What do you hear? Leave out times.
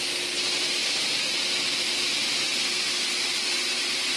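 TOS Svitavy PWR 422 twin-shaft multi-rip saw running without load, its upper and lower saw blades spinning with a steady high whine and hiss.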